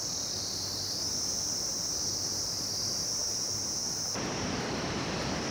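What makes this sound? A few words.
insects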